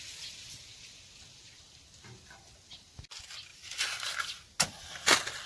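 A wooden match scraped against the side of a matchbox, then struck sharply twice about half a second apart near the end, the second strike the loudest, and the match lights.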